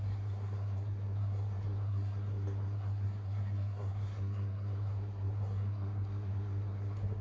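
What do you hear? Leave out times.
Samsung WW90J5456FW front-loading washing machine in its wash phase, the drum tumbling the wet, soapy load, with a steady low hum throughout.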